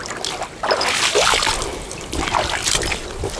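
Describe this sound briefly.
Small clicks and handling noises of fishing tackle.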